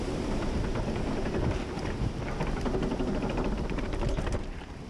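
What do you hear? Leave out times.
Rushing mountain creek and wind buffeting a helmet-mounted action camera's microphone as a mountain bike rolls across a steel-grating footbridge.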